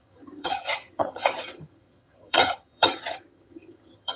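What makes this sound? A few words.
stirring utensil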